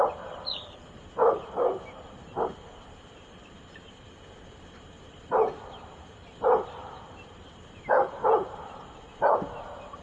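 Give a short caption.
A dog barking in short, sharp single barks at an uneven pace.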